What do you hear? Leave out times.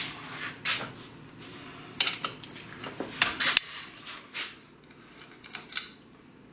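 Metal hand tools clinking and scraping on a Stihl MS462 chainsaw being taken apart, a long driver working at the muffler screws. Irregular sharp clicks and clatters come in scattered clusters.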